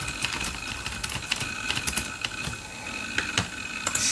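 Irregular light clicking of keys being typed on an iBook G4 laptop's built-in keyboard.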